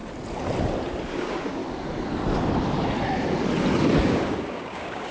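Surf breaking and washing up over the sand at the water line, building to a peak about four seconds in and then easing off, with wind buffeting the microphone.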